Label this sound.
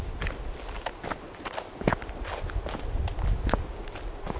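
footsteps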